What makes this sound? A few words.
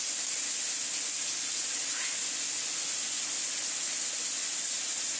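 running water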